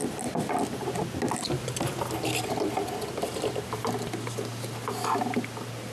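Irregular small clicks and scrapes of hands working insulated spade connectors onto the metal tabs of a small 12 V gel cell battery, with plastic handling noise; the sharpest click comes right at the start. A faint low hum sets in about three and a half seconds in.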